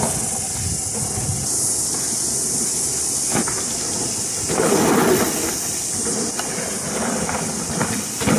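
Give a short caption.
Giant Reign 2 mountain bike ridden past on a dirt trail: several short bursts of tyre noise, crunching and skidding through loose dirt in the corners.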